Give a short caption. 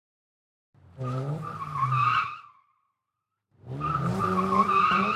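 A car's engine revving with its tyres squealing, in three bursts separated by short silences. The engine pitch rises and falls, under a steady high squeal.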